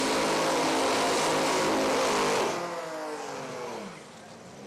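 Supercharged drag car's engine at full throttle, very loud and steady. About two and a half seconds in it drops away, falling in pitch as the car heads down the track. Near the end another engine revs up.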